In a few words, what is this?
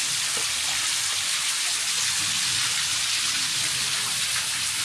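footsteps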